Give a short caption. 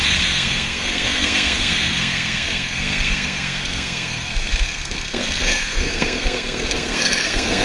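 Enduro motorcycle engine running under changing throttle, its pitch rising and falling as it is ridden off-road.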